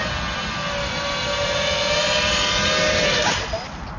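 FPV quadcopter's brushless motors whining steadily in low flight, then a sharp impact about three and a half seconds in as the drone crashes into the leaf-covered ground, after which the motors fall silent.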